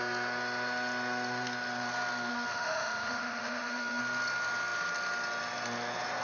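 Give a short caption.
A 1990s Dirt Devil Handy Zip corded handheld vacuum running steadily with a high motor whine, its belt-driven brush bar on carpet, picking up crushed eggshell fragments that rattle as they are sucked in.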